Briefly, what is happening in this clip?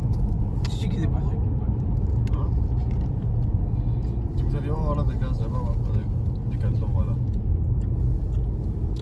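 Car cabin noise while driving: a steady low rumble of engine and road, with quiet talking now and then.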